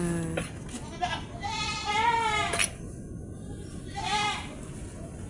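Goats bleating: about four separate quavering bleats, the longest one about one and a half seconds in.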